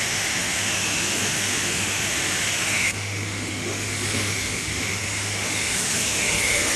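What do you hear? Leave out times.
High-pressure water jet from a self-serve car wash spray wand blasting the car's body and windows.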